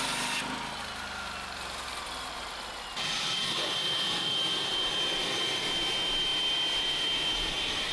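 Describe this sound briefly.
Norwood portable bandsaw mill running under load, its engine drone steady as the band blade cuts through a log, with its drive belt just re-tensioned after slipping.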